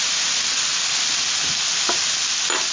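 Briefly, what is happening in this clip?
Cauliflower and aubergine cubes sizzling in a hot oiled wok on a gas burner.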